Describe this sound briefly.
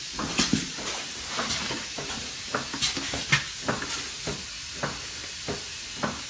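A jack being worked to lift a tractor's front axle.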